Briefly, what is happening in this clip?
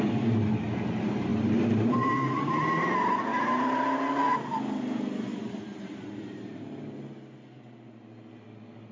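Custom 1965 Chevy Impala's 377 Chevrolet V8 with dual four-barrel carburetors revving and running as the car drives and turns.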